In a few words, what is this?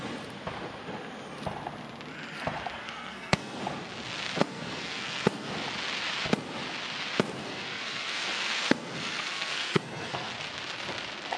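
fireworks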